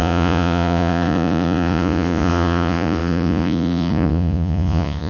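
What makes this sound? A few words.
motorcycle engine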